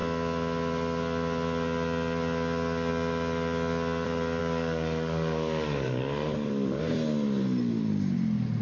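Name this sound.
motorcycle engine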